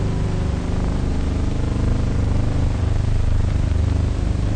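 Steady low hum that does not change, with no speech.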